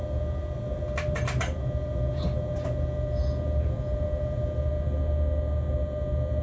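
Freight locomotive cab in motion: a steady low rumble with a constant humming tone. About a second in comes a quick run of four sharp clicks, then a few single clicks.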